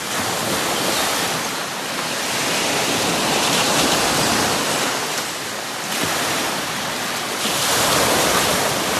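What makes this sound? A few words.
ocean waves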